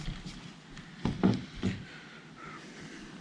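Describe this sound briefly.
Light clicks and knocks of a small spinning fishing reel being handled as its handle is taken out.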